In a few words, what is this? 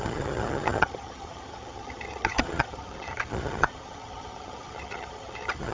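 handling noise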